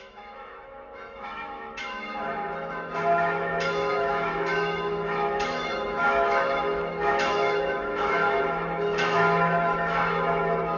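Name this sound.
church bell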